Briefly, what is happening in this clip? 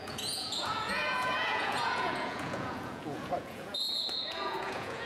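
Basketball game play on a hardwood gym court: the ball bouncing, sneakers squeaking sharply on the floor, and voices calling out, all echoing in the large gym.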